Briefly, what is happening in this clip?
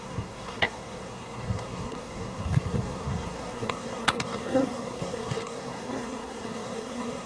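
A large swarm of honeybees buzzing in a steady, continuous hum as it flies around and moves into a wooden hive box, with a few short clicks scattered through.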